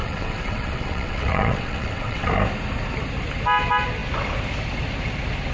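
A vehicle horn gives two short toots close together about four seconds in, over the steady low rumble of an engine running.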